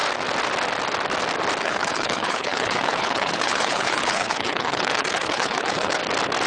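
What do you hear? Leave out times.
Steady rushing of wind and road noise inside a car travelling at high speed.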